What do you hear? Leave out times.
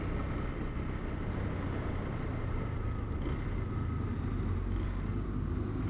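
Motorcycle engine running while riding through city traffic, steady for most of the time.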